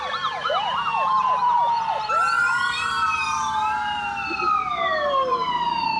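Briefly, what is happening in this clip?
Several emergency sirens sounding at once, from a fire engine and a police car, mixing slow wails with rapid yelps.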